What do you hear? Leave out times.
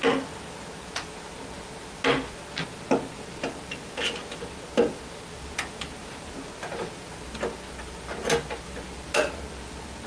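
Small sharp clicks and taps of fingers and plastic on a GIGABYTE B660M motherboard as a part is worked loose and removed. There are a dozen or so irregular clicks.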